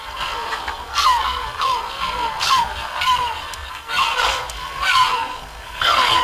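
Gulls calling: a string of short cries that slide down in pitch, about one or two a second, several overlapping from about four seconds in.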